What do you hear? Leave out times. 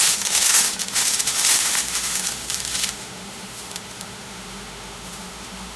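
Thin plastic bag crinkling and dry herb leaves rustling as a handful of dried herbs is taken out of the bag.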